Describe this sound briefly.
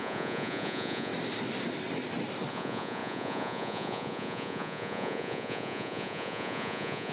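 Freight train of bogie tank wagons rolling past at speed behind a diesel locomotive, a steady loud rumble with clickety-clack of wheels over rail joints.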